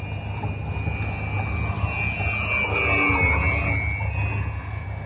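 Radio-controlled aerobatic plane's motor and propeller whining in flight. It grows loudest around the middle, where a lower tone dips and rises again.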